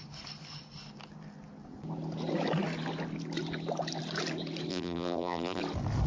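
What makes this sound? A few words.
kayak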